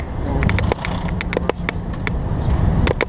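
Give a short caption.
Airbus A320 rolling down the runway after landing, heard inside the cockpit as a steady low rumble.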